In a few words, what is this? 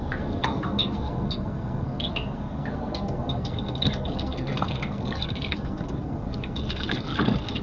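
draining fluid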